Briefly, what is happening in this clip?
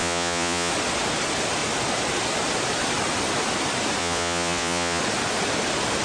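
Small waterfalls cascading over rocks into a pool: a steady, unbroken rush of falling water.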